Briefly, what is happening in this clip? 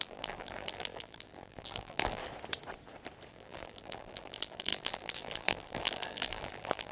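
Dry dead twigs and small deadfall branches snapping as they are broken off by hand: a rapid, irregular run of sharp cracks with brush rustling in between.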